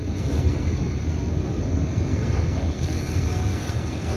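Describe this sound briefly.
Wind rumbling on the microphone over the wash of surf.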